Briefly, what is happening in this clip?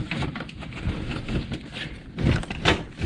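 Irregular scraping, rustling and light knocks of wires and plastic connectors being pulled through the sheet-metal side wall of an HP LaserJet 4250 laser printer.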